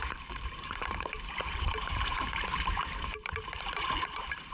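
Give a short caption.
Rain falling on the sea and on a small wooden outrigger boat: many sharp drop ticks over a steady hiss, with water sloshing against the hull.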